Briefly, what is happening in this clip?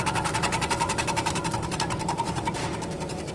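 Electric vegetable cutting machine running.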